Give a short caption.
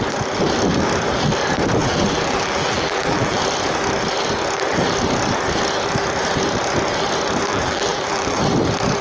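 Mountain bike rolling over a railway level crossing.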